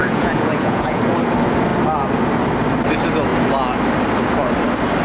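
Voices talking, partly indistinct, over a loud, steady hum and rumble of warehouse machinery.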